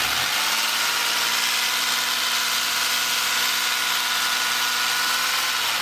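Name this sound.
car engine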